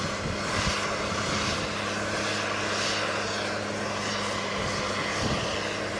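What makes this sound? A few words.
tractor engine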